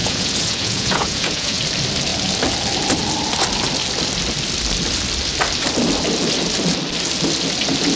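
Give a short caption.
Heavy rain falling steadily.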